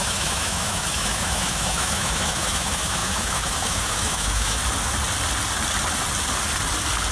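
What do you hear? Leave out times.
Steady splashing hiss of water falling into an ornamental pond, from a fountain's spray jet and a small waterfall pouring over a rough stone wall.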